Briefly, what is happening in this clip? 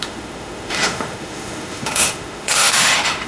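Small metal clicks and clinks from steel watchmaker's hand levers and tools working at a wristwatch dial, with rustling of the thin plastic sheet laid over the dial.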